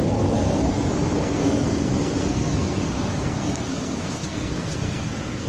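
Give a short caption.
Steady rushing noise with no distinct events, like wind on the microphone.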